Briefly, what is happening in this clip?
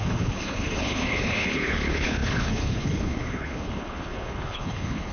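Road traffic while crossing a city avenue.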